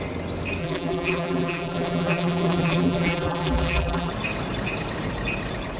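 Car engine running at a steady speed, with a light ticking about twice a second. The engine sound fades out a little over halfway through while the ticking carries on.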